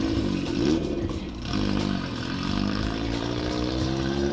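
An engine revving and accelerating. Its pitch swoops up and down twice in the first two seconds, then climbs steadily.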